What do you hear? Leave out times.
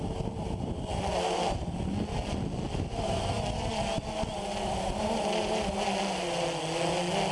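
DJI Phantom FC40 quadcopter's four electric motors and 9450 propellers whining steadily in flight, heard from the camera mounted on the drone itself, with a low rumble beneath.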